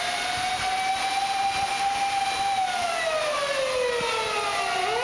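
Sirens of Japanese fire-department emergency vehicles wailing. One tone rises, holds, then slowly falls and starts rising again near the end. A second siren at a different pitch falls alongside it from about three seconds in, over a steady hiss of wet traffic.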